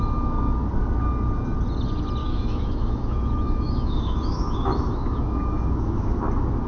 Sounds of the Night - 2, Malvern, UK
This recording starts at 2 am on a busy night with workmen removing the stage after a show, traffic, dogs, voices, muntjac, trucks, jets and alarms. The mics are on the roof again facing east into the wind towards the Severn Valley with the slope of the land and the breeze bringing the sounds up from below. Recorded in real time by laying the mics on the roof which is angled at 45 degrees. This seems to exaggerate the stereo image and boost the audio maybe by adding reflected sound. The red marker on the map is on the area where most of the sounds originate.
MixPre 6 II with 2 Sennheiser MKH 8020s in a home made wind jammer.
Worcestershire, England, United Kingdom